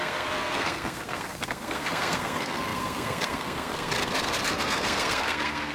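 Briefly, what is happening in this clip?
Jet boat engine under way.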